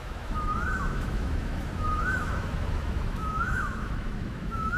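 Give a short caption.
Road traffic passing as a steady low rumble.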